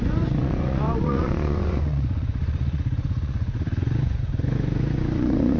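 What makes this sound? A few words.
motorcycle engine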